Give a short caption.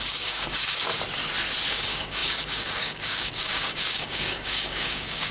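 Hands rubbing back and forth over a sheet of scrap paper to press cardstock onto an inked background stamp.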